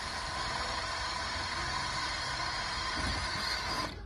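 Cordless drill running steadily as it drills holes through the RV's new roof covering, then stopping about three and a half seconds in.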